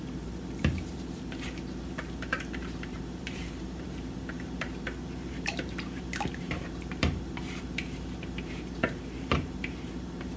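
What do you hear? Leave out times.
Goat milk lye solution poured from a plastic bowl into oils in a plastic tub, trickling and dripping with scattered soft plops and clicks over a steady low hum.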